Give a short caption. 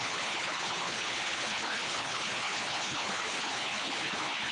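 Steady hiss of rain falling, with two brief faint clicks.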